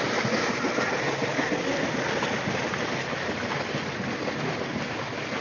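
Steady splashing and churning of pool water from a swimmer's freestyle kicks and arm strokes.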